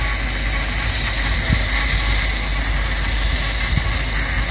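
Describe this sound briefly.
Steady rumble and hiss of parked Class 57 diesel locomotives idling, with a few low thumps.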